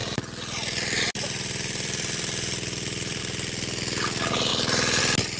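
Water pump's engine running steadily at a constant speed, pumping water out of the pond.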